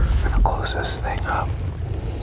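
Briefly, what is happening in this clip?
A man whispering in short phrases over a steady, high-pitched drone of insects.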